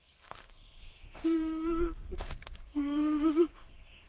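A voice humming two short notes, the second wavering at its end, with a short click between them.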